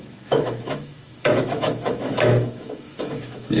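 A metal GPU mounting bracket being handled and fitted against a steel PC case tray: three sharp knocks about a second apart, with scraping and rubbing of metal on metal between them.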